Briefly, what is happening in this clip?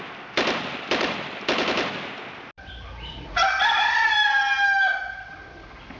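Five bursts of rapid automatic gunfire, each tailing off.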